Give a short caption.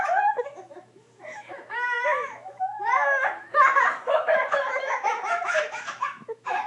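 Two young children laughing hard in repeated bursts of giggles.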